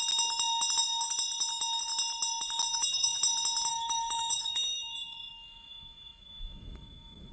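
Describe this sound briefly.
Vajrayana hand bell (ghanta) rung rapidly.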